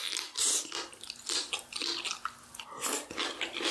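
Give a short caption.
Close-miked eating of udon noodles in hot-pot broth: wet chewing and mouth clicks throughout.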